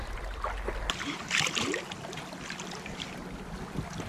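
Creek water splashing around a landing net held in the current as a netted trout is handled, with the stream running underneath. Louder splashes come about one and a half seconds in and again near the end.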